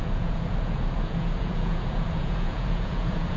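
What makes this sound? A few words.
ship engine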